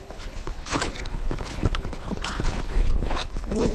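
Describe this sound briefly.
Footsteps crunching and scuffing in snow as a hiker climbs a steep slope, in an uneven rhythm of steps, with a low rumble underneath.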